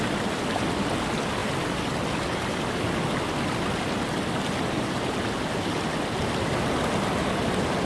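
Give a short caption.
Ocean surf: a steady wash of breaking waves that swells and eases.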